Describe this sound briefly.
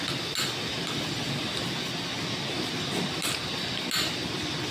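Sharp metallic clicks and taps from a stripped semi-automatic pistol slide as it is turned over and wiped with a cloth. There are about six clicks.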